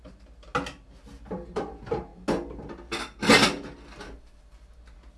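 A metal frying pan and wooden spoon clattering as they are handled and put down: a run of knocks and clunks, the loudest about three and a half seconds in, with a short metallic ring.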